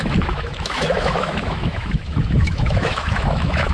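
Kayak being paddled across a lake: irregular splashes and drips of water from the paddle strokes, over a low rumble of wind on the microphone.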